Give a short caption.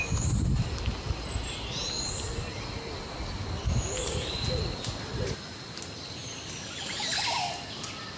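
Birds calling.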